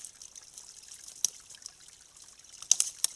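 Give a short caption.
Water trickling, with irregular rustling and crackling of sticks and mud as a beaver works on its dam.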